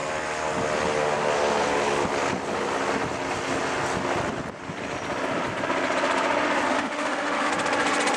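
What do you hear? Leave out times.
Single-engine propeller light aircraft running on the airfield: an engine and propeller sound with a stack of steady tones.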